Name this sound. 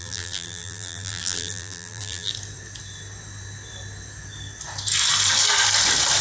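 deep frying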